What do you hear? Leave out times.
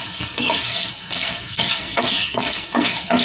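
Wooden spatula stirring coriander seeds and toor dal around a nonstick pan as they roast in a little ghee.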